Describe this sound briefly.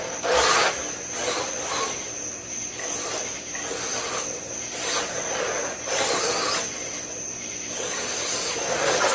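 Crickets chirp in a steady high trill throughout.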